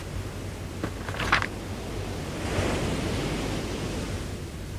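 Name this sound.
whoosh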